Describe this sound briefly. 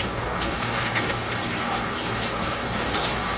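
Seawater running in around the propeller shaft through the open stern tube and splashing into the bilge as a steady trickle. The old shaft seal is off to fit a dripless seal. A steady low hum runs underneath.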